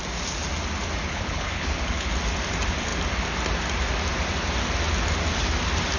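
A ham sizzling over glowing charcoal on a grill: an even hiss with a few faint crackles, over a steady low rumble.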